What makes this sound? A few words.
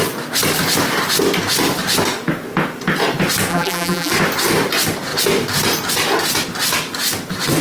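dog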